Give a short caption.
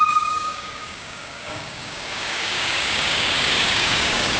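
Steam locomotive whistle.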